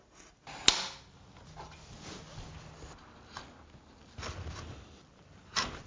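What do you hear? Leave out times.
Kiridashi marking knife scraping and scoring along wood, with a few sharp clicks and knocks of tools against the bench.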